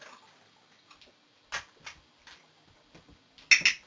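Dog-training clicker: a faint click about halfway through, then a sharp double click near the end, the click that marks the dog's correct behaviour.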